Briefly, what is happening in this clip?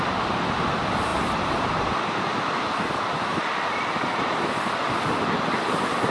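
Common guillemots calling on a breeding ledge.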